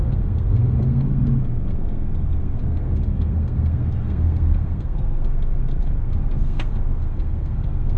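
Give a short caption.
Heavy rigid truck's diesel engine running, heard from inside the cab as a steady low rumble.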